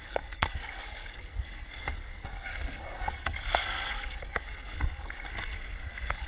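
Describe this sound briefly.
Blue whale blowing close by.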